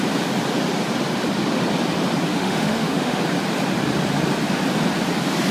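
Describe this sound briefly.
Flooded Otava river rushing through rapids and over a weir: a steady noise of fast water.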